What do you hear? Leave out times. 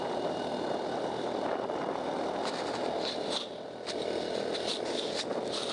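Off-road buggy engine running as the buggy drives along a paved road, heard from a camera mounted on its frame.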